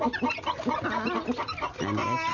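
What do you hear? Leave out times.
A flock of chickens clucking and calling over one another without pause as they feed at a trough.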